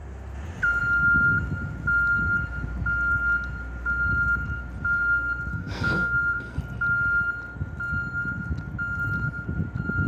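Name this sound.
backup alarm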